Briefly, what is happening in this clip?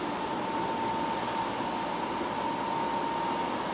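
Kobe City Subway 3000 series train (Hitachi GTO VVVF inverter) under way, its drive whine climbing slowly and steadily in pitch as the train gathers speed.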